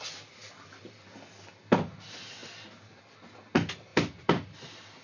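Sharp hand slaps on a stuffed cloth bread cushion as flatbread dough is patted out on it: one loud slap about one and a half seconds in, then a quick run of pats near the end.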